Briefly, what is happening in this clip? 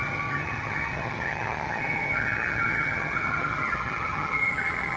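Many birds chirping at once in a dense, overlapping chorus of short calls, many of them quick falling whistles.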